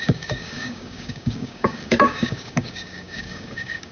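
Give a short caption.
Wooden rolling pin rolling bread dough flat on a floured silicone mat: soft rubbing with scattered light knocks and clicks.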